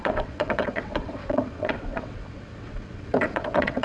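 Wooden toy railway pieces and figures being handled and set down: a run of light clicks and taps in small clusters, the loudest bunch about three seconds in.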